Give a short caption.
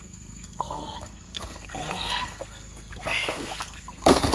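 Muddy water splashing and sloshing as a person wades through a shallow pool and gropes in it by hand for fish.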